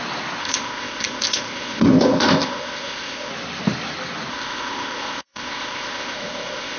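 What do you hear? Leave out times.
Hand-tool clicks and small metallic clatter from crimping ring terminals onto speaker cable.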